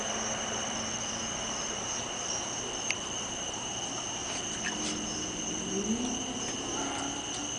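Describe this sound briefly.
Crickets trilling steadily in one unbroken high tone.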